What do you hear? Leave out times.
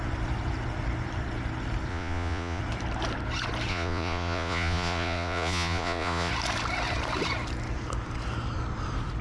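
Steady low engine-like hum.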